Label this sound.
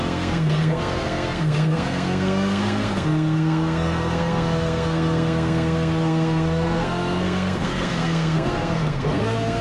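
car engine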